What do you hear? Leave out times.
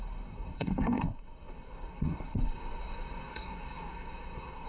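Off-road 4x4 driving on a rough dirt track, heard from a camera mounted on its body.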